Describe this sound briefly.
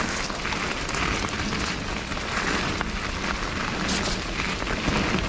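Mountain bike ridden fast down a wet dirt trail: a constant rush of wind on the action camera's microphone over tyres hissing and crunching through wet dirt and gravel, with frequent rattles and knocks from the bike over bumps.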